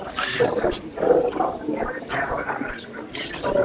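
Indistinct background talk: people in the meeting room talking quietly, too unclear to make out words.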